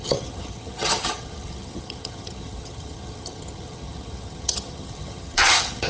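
Light metal clicks as steel gear pins are fitted by hand into a Powerglide planetary carrier. Near the end come a few loud, sharp metal knocks with a brief ring.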